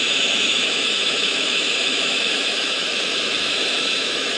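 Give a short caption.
Small electric suction fan of a scale RC suction-excavator attachment running steadily, a high whine with a rushing air sound.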